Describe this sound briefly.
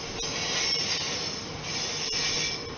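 A GB Railfreight Class 66 diesel locomotive passes.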